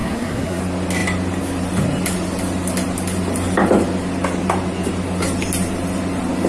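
Wooden rolling pin rolling out a puri on a round rolling board: a few light knocks and taps of the pin against the board, the loudest about halfway through, over a steady low hum.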